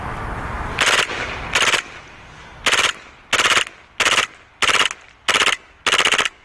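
WE G35 airsoft gas blowback pistol firing on full auto: eight short bursts of rapid shots, each a fraction of a second long, the last one a little longer.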